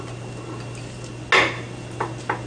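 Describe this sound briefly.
A utensil clicking and knocking against a mixing bowl as a cream cheese mixture is stirred.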